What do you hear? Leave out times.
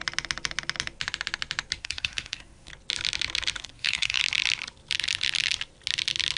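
Custom mechanical keyboard being typed on: a Geon Works F2-84 with an aluminium plate, lubed Zaku switches and GMK doubleshot ABS keycaps.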